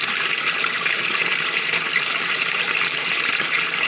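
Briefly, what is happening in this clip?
A small mountain stream spilling down a narrow gap between boulders, splashing steadily.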